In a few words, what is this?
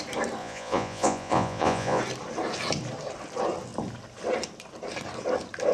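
wooden spoon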